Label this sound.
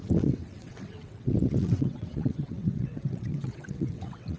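wind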